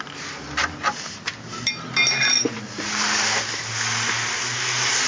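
Metal hand tools clinking and tapping against the exhaust pipe while working on an oxygen sensor under a car: a few sharp clicks, then a burst of ringing metallic clinks about one and a half seconds in. A steady hiss fills the second half.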